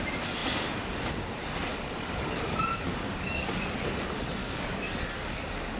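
Double-stack container cars of a Union Pacific intermodal freight train rolling past: a steady rumble and rattle of steel wheels on the rails. Brief, high wheel squeals come and go.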